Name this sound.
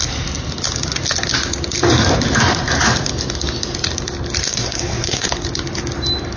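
foil wrapper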